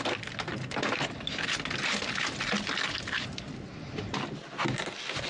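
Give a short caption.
Hand chisel levering and scraping out a rotten wooden hull frame.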